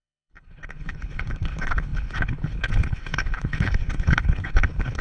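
Sound from a camera strapped to a running dog's harness, starting about half a second in: wind buffeting the microphone, knocks and rustles of the harness and paws, and the dog panting about twice a second.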